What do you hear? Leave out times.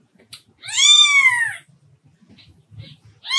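Newborn kitten mewing.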